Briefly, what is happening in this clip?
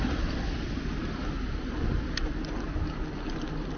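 City road traffic: a steady rumble of cars, swelling and fading as vehicles pass.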